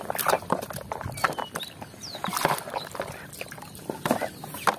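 Muddy water sloshing and splashing in a plastic tub as a toy truck is pushed and rubbed through it by hand, in irregular splashes.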